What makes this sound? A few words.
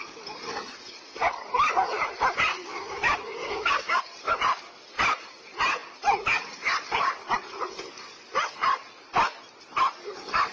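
dog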